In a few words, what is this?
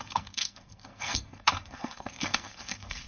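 card packaging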